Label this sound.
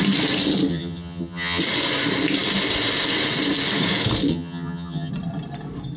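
knife sharpening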